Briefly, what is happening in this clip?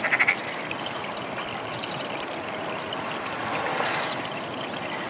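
Frog calling.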